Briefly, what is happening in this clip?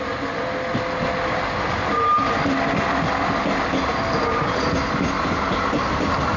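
SNCF X 73500 single-car diesel railcar passing by, its diesel engine running and its wheels clacking over the track.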